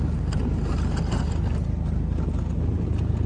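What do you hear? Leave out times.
Kawasaki Mule utility vehicle's engine running steadily under way.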